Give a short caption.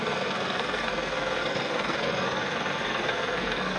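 Metal lathe running steadily, spinning a Bosch alternator rotor while a carbide tool machines its copper slip rings down to true them. A faint whine comes and goes.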